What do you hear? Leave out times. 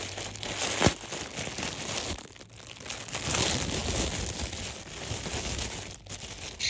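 Clear plastic packaging bag crinkling and rustling continuously as a plush toy is pulled out of it, with sharper crackles.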